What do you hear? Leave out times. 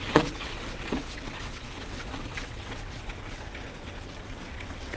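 Mountain bike rolling over a dirt singletrack: tyre noise on dry dirt with scattered clicks and rattles from the bike.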